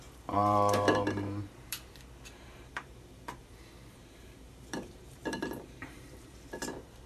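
Small metal spoons clinking against a stainless steel mixing bowl and a metal cookie sheet while cookie dough is scooped and dropped, a scattering of light clicks. A brief steady hum sounds about half a second in.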